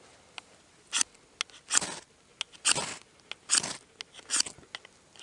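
Spine of a Terävä Skrama machete scraped hard down a ferrocerium rod, throwing sparks onto a fire starter: five sharp metal rasps about a second apart, with lighter scrapes between.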